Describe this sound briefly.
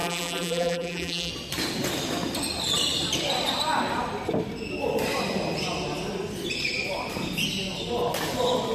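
Badminton rackets striking a shuttlecock in a rally, sharp pops at irregular intervals throughout, echoing in a large hall, with voices in the background.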